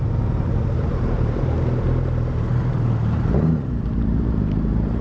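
Suzuki Hayabusa sportbike's inline-four engine running steadily at low revs, heard from the rider's seat, with a second Hayabusa running alongside.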